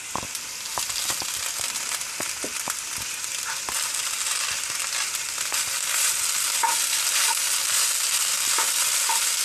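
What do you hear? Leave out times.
Rice, broccoli, cod and shrimp sizzling in a hot divided skillet on the stove, with a utensil scraping and clicking against the pan as the food is stirred and scooped.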